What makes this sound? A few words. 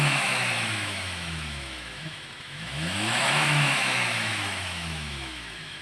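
car engine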